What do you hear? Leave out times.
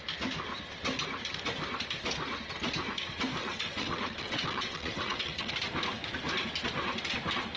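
Old Ruston Hornsby 22 HP diesel oil engine starting up and running, a rhythmic clatter of knocking firing strokes that come faster and more evenly as the engine gathers speed.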